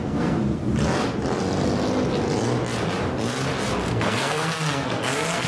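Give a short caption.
Straight-piped exhausts of lowered classic Japanese cars driving slowly past one after another, loud throughout.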